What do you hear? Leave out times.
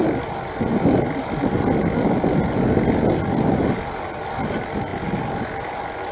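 Wind buffeting the microphone of a bicycle-mounted camera while riding.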